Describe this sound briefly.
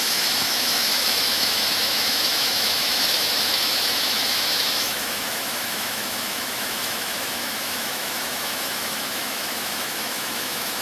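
Heavy tropical downpour pouring steadily, a dense, even hiss of rain.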